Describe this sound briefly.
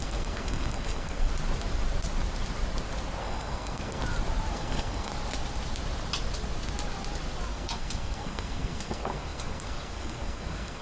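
Wood fire crackling.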